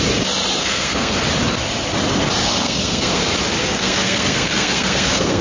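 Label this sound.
pressure washer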